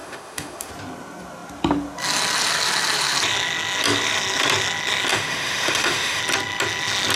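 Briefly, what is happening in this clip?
Battery-powered Lego Technic gear train running, a steady whir with a thin whine from the many plastic gears meshing, mixed with many sharp clicks of plastic Lego parts being snapped into place by hand. The running whir cuts out briefly a couple of times and starts again.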